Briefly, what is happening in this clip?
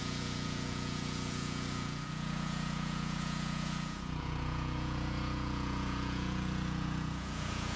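Pressure washer running steadily.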